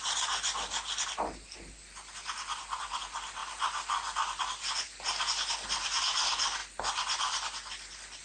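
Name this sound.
drawing on paper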